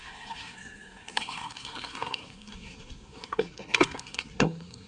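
Hot bush tea poured from a plastic cup into a ceramic mug, a steady splashing pour. About three and a half seconds in come a few sharp knocks as the cup is dipped into a steel pot of tea.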